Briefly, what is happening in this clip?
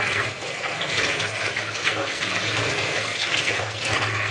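Kitchen tap running steadily, the water splashing into the sink and over hands rubbing and washing fish under the stream.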